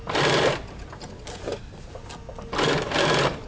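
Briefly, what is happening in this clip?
Sewing machine set to a slow speed, stitching a straight-stitch outline around an appliqué circle. It runs in a few brief spurts.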